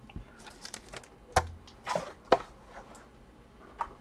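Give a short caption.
Trading cards and card-box packaging handled on a table.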